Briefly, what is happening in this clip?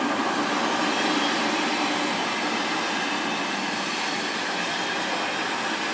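Express passenger train hauled by an EP2K electric locomotive rolling past as it pulls into a station.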